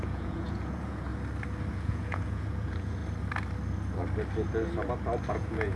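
Steady low outdoor rumble with a few light clicks, and faint voices talking in the background in the last couple of seconds.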